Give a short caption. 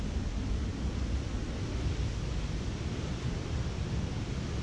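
A fast-flowing stream rushing steadily, with a low rumble of wind on the microphone.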